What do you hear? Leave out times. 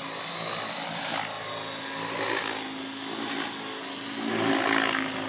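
Large electric radio-controlled helicopter (Logo 800) flying 3D aerobatics: a steady high whine runs under rotor-blade noise that swells and fades repeatedly as the helicopter flips and changes pitch.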